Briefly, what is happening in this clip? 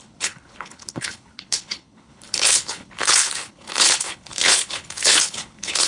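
Slime being squeezed and folded by hand, crackling and crunching.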